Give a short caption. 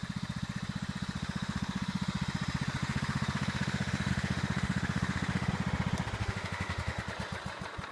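Craftsman riding lawn tractor's Kohler Command engine running steadily.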